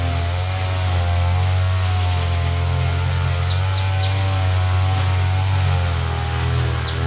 Soundscapes > Nature
24h ambiance pt-09 - 2025 04 16 15h00 - 18H00 Gergueil Greenhouse
Subject : One part out of ten of a 24h MS recording of Gergueil country side. Recorded inside a Greenhouse. Date YMD : Project starting at 20h20 on the 2025 04 15, finishing at 20h37 on the 2025 04 16. Location : Gergueil 21410, Côte-d'Or, Bourgogne-Franche-Comté. Hardware : Zoom H2n MS, Smallrig Magic-arm. At about 1m60 high. Weather : Rainy, mostly all night and day long. Processing : Trimmed added 5.1db in audacity, decoded MS by duplicating side channel and inverting the phase on right side. (No volume adjustment other than the global 5.1db).
2025, 21410, April, Bourgogne-Franche-Comte, Cote-dor, country-side, field-recording, France, Gergueil, green-house, H2N, late-afternoon, Mid-side, MS, plastic, rain, raining, rain-shower, Rural, weather, windless, Zoom-H2N